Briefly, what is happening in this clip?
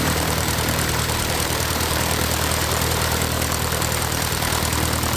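Aircraft engines running steadily while the plane taxis, a low, even engine drone.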